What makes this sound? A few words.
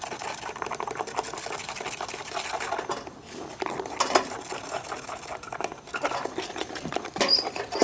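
ladle stirring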